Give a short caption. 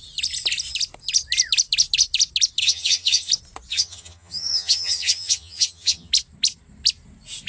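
Bar-winged prinia (ciblek) calling in full voice.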